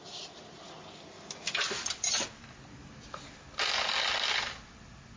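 Tools being handled on a work surface: a quick run of light clicks and clatters, then a short scraping rustle about four seconds in.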